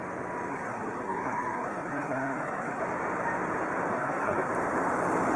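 The four CFM56 turbofan engines of an Airbus A340-300 airliner climbing away after takeoff: a steady jet rumble that slowly grows louder toward the end.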